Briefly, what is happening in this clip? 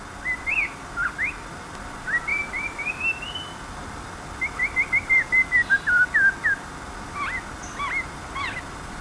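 Cucak ijo (greater green leafbird) singing continuously in quick phrases of chirps, upward-sweeping whistles and short trills, over a steady background noise.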